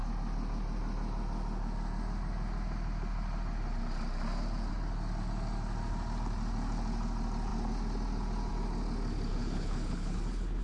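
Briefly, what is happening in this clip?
John Deere 4640 tractor's six-cylinder turbocharged diesel engine idling steadily.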